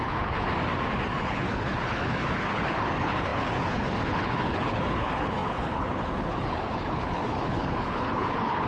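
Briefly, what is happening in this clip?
Hopper wagons of a stone train rolling away along the track.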